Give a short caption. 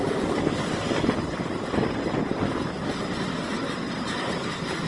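Jet engine noise from an F/A-18 Super Hornet on the carrier flight deck.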